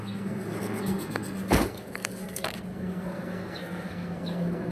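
A steady low hum of an idling vehicle engine, with a sharp knock about one and a half seconds in and a lighter click about a second later.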